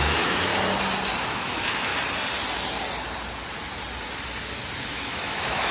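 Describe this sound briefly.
Car traffic on a rain-soaked street: a steady hiss of tyres on wet asphalt.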